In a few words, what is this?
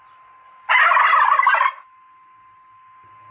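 turkey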